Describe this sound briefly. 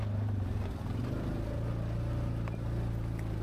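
Side-by-side UTV engine running at a steady moderate speed while driving along a rough dirt trail, with a few sharp clicks of stones or brush against the machine.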